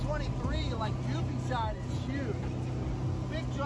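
Ski Nautique G23 wake boat's inboard engine running steadily under way, a low drone mixed with the rush of the wake, with a man talking over it.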